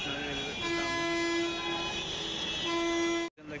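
A vehicle horn blowing in road traffic: one steady blast of about a second, then a second blast near the end that cuts off abruptly.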